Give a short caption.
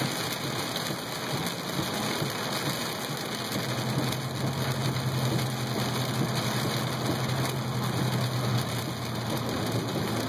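Heavy rain beating steadily on a moving car, heard from inside the cabin.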